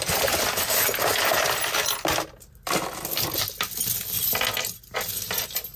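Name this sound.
jewelry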